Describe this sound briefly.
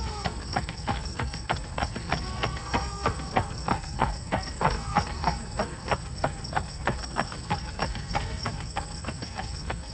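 Insects chirping throughout.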